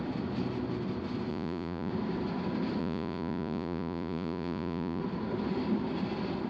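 Steady rushing hum of an HVAC air handler running in the attic, with a faint steady whine above it.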